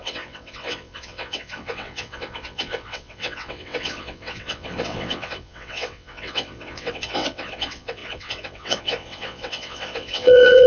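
Junghans wall clock ticking steadily, then near the end its movement starts striking: a loud ringing chime tone, joined by a second, lower-pitched one about a second later.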